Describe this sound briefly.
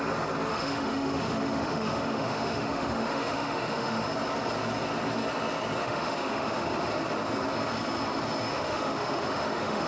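Seaplane propeller engine running steadily on the water, a continuous drone with a faint high whine over it.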